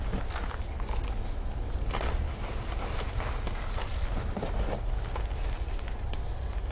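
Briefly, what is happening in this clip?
Reformed gym chalk being crushed and crumbled by hand: a run of small dry crackles.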